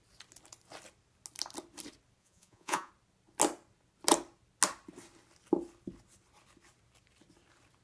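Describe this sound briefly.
Green slime made from Elmer's school glue and borax solution being squished, stretched and poked by hand, giving irregular sticky clicks and pops.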